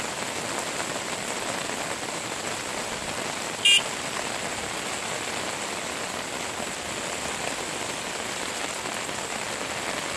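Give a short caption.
Steady hiss of rain.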